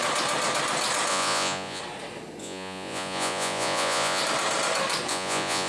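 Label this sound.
sewing machine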